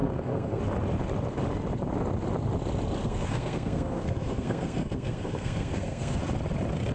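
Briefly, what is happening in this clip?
Motorcycle engine running steadily at cruising speed, its low hum mixed with heavy wind noise buffeting the microphone.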